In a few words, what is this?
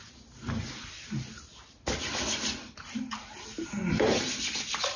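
hands rubbing skin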